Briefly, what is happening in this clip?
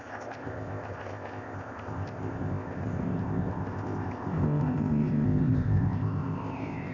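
Bicycle riding noise: wind and tyres rolling on pavement, with rattling and knocks from bumps.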